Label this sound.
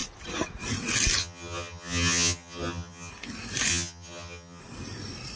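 draw knife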